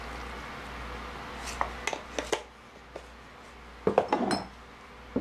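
Tableware handled on a wooden table: a few light clicks, then a louder clatter of clinks and knocks with a brief ring about three and a half seconds in, and one last click near the end.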